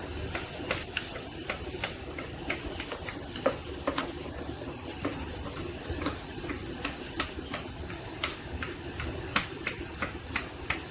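Irregular light clicks and taps of a plastic bowl being handled and scraped while batter is poured into a cloth-lined steamer pot, over a steady low hiss from the steaming pot.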